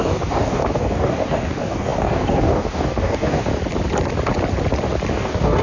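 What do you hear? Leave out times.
Strong wind buffeting the microphone: a steady, gusting low rumble.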